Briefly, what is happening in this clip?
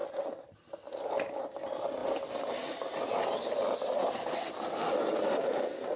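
Plastic toy car pushed along by hand, its plastic wheels rolling and scraping on the floor in a rough, steady rasp, broken by a few short pauses.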